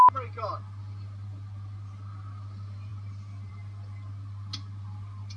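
A short, loud single-pitch censor bleep at the very start that replaces all other sound while it lasts, followed by a brief snatch of voice. A steady low hum runs underneath, with two faint clicks near the end.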